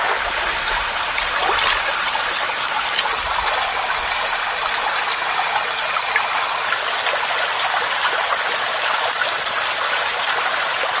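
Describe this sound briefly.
Water splashing and running steadily as hands wash fish roe in a metal wok, with a few sharp knocks.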